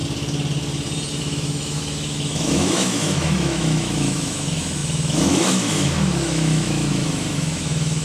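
Gato 250 cc motorcycle engine idling in neutral and revved three times with short throttle blips, each rising and then dropping back to idle.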